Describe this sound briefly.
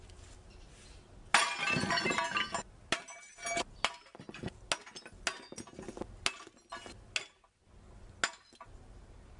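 Sledgehammer smashing a porcelain toilet on plywood.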